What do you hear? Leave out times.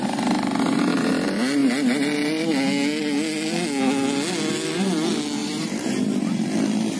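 Modified two-stroke Yamaha FIZ R underbone motorcycles racing on a dirt track.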